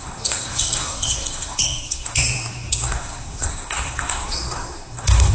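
Table tennis rally: the plastic ball clicks off bats and table about twice a second, each hit with a short high ping. Near the end come heavy thuds of a player's shoes on the hall floor as he lunges and runs after the ball.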